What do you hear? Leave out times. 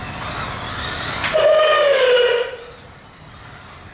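Scalextric Aston Martin DBS slot car running laps, its 18,000 rpm electric motor whining. The whine is faint while the car is on the far side of the track.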